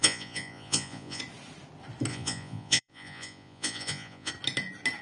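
Metal cutlery clinking against crockery at breakfast: a string of light, irregular clinks, several leaving a brief ringing tone.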